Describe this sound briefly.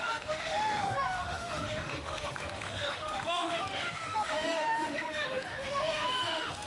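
Crowd of spectators shouting and calling out in many overlapping, high-pitched voices, without pause.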